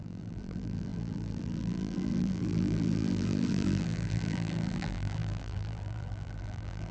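Motorbike engine running as the bike rides along the street, growing louder to a peak about four seconds in and then easing off.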